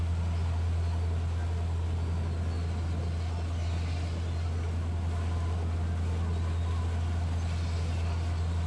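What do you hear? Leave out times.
Sightseeing cruise boat's engine running with a loud, steady low drone, over the rush of its churning wake.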